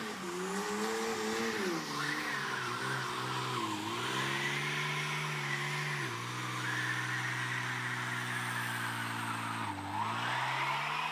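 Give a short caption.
BMW E36 drift car held at high revs with its tyres spinning and squealing. The revs drop and climb again several times.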